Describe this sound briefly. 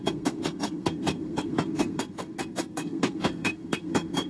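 Hand hammer forging a red-hot steel sword billet on an anvil.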